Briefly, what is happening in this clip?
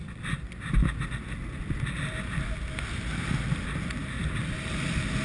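Skis rushing over snow and wind buffeting a body-worn camera's microphone, with irregular low knocks and thumps.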